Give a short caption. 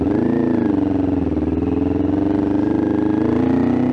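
Kawasaki Ninja 400's parallel-twin engine through an SC Project aftermarket exhaust, running loud under way.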